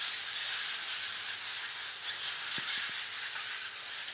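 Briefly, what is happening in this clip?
Many swiftlets twittering together in a dense, steady, high chatter.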